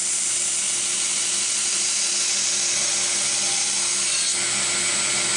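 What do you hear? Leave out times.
Belt grinder running steadily, its motor and sanding belt giving a constant hum with a high whine.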